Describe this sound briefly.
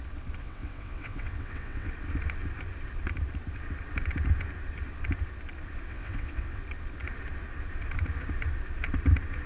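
Wind buffeting the microphone of a camera on a moving bicycle, with rumble and scattered rattles and knocks as the tyres roll over cracked road and dirt.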